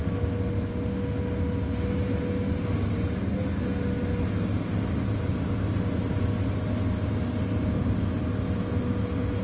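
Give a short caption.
Hitachi crawler excavator's diesel engine running steadily under working load as the bucket digs soil.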